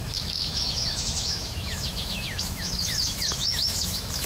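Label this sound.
bird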